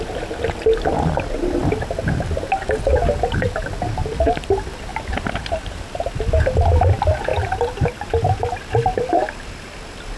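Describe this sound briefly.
Gurgling and bubbling water heard through a camera held underwater.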